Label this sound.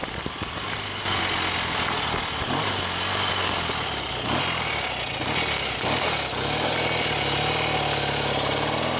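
motorcycle engine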